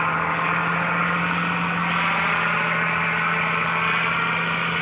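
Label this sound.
tugboat engine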